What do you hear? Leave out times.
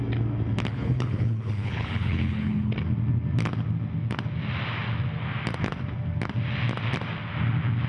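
Fireworks going off: about a dozen sharp bangs at irregular intervals, some in quick pairs, with hissing crackle between them, over a steady low hum.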